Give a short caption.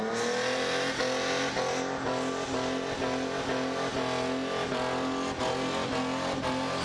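Holden VN Commodore engine revving hard and held at high revs through a burnout, with the rear tyres spinning on the concrete.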